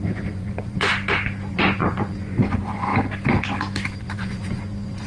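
Irregular clicks, taps and rustles of a hand reaching into a toy candy grabber claw machine and taking out a paper raffle ticket, the loudest click about a second in, over a low steady hum.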